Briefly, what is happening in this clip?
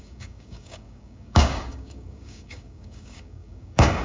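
Bread dough being slapped down hard onto the worktop during hand kneading.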